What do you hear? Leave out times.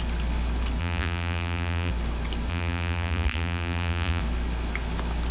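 Soft mouth sounds of a person eating a bite of cotton candy.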